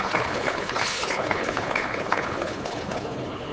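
Crowd applauding, the clapping thinning out and fading away about one and a half seconds in.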